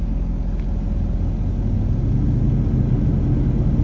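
A vehicle engine running steadily nearby, a low hum that grows a little louder about halfway through.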